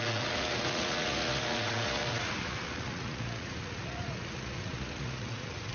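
Hot-air balloon being inflated: the propane burner firing a flame into the envelope, heard as a roar over the steady low hum of the inflator fan's engine. The sound drops abruptly and gets quieter about two seconds in.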